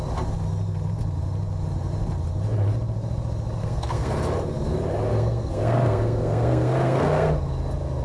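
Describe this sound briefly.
Audi V8 engine of an off-road race special, heard from inside the cabin, running hard under load. The revs climb and drop again and again.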